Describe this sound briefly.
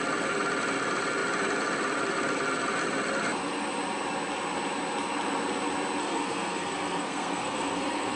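1950s pillar drill running steadily under power, a continuous motor and spindle hum with several steady tones, running quietly on its freshly replaced bearings.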